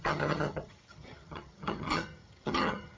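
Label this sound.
tire carrier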